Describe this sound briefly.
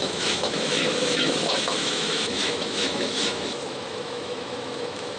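Food frying in a commercial kitchen: a loud burst of sizzling early on.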